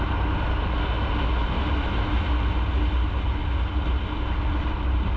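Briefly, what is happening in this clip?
Motorcycle riding along, engine and road noise loud with a heavy low rumble and a steady hum.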